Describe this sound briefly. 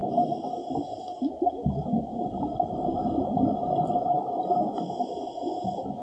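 Underwater sound picked up through a camera's waterproof housing: a muffled, steady rumble and gurgle of water.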